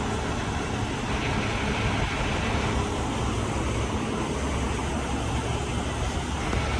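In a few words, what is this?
fire truck engine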